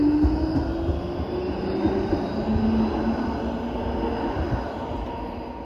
Soundscapes > Urban
ratikka11 copy
tram, vehicle